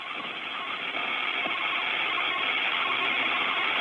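Steady hiss of radio static on the Soyuz docking communication channel between calls, slowly growing louder.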